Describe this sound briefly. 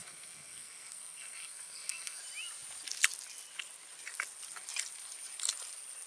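Outdoor rural ambience: a steady high-pitched insect drone, with scattered short bird chirps and small clicks.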